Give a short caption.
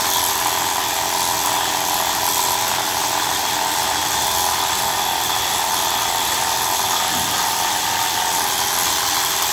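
Electric pet hair clippers running with a steady buzzing hum as they shave a Persian cat's long fur.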